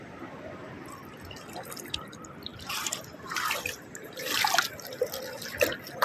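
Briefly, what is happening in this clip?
Feet wading through shallow seawater.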